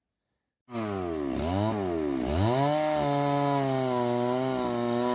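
Two-stroke chainsaw engine running at high revs, cutting in suddenly about half a second in. Its pitch dips and climbs back twice, then holds high and steady.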